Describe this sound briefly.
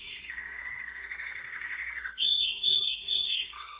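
Domestic canary singing.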